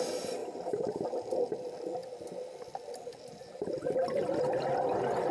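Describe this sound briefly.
Scuba regulator breathing underwater.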